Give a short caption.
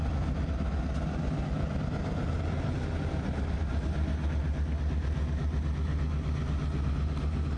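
EMD GP38-2 diesel locomotive with its two-stroke V16 engine running steadily as it approaches and passes close by, leading a freight train.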